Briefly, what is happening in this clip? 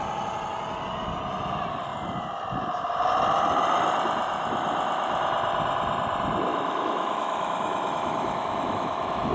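Electric drive motor and gearbox of a Cross RC HC6 6x6 model truck whining as it pulls a loaded lowboy trailer.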